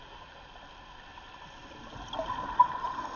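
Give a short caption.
Steady underwater rushing noise of a water-jet probe pipe being driven into seabed sediment.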